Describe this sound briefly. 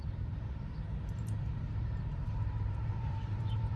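Diesel freight locomotive approaching, its engine a steady low rumble that grows gradually louder.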